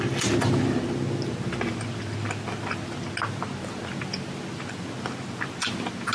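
Close-up chewing of a mouthful of sushi roll, with a few sharp wet clicks scattered through it.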